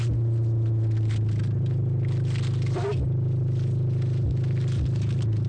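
Brown kraft paper wrapping rustling, crackling and tearing as a wrapped canvas is pulled open. Under it runs a steady low hum that shifts up in pitch about a second in.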